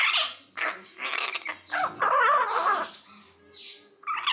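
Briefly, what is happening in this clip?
Young common hill myna giving about five harsh, voice-like calls in quick succession. It is imitating its owner's scolding "Leo!" and "Kora!" in a slightly angry tone.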